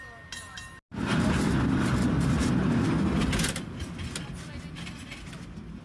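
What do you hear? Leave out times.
San Francisco cable car in motion, heard from aboard the open car.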